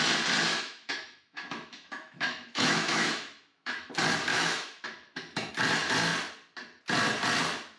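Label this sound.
impact wrench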